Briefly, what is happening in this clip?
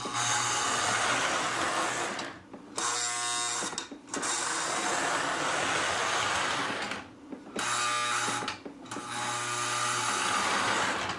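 Lionel 2348 postwar GP-9 toy diesel locomotive running on three-rail track: a steady electric-motor buzz and gear whine with a low hum underneath.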